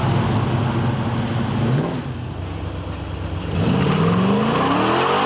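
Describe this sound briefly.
American V8 muscle car doing a burnout.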